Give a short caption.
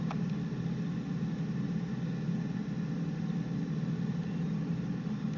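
Several go-kart engines running together in a steady drone, without any big rises or falls in pitch.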